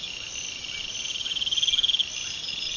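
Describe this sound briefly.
Night insects chirping.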